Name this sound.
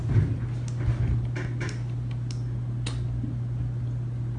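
hum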